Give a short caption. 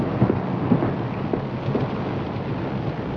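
Steady rumble of engines, with wind noise and a few light crackles.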